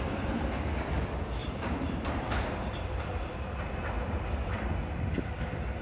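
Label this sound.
subway train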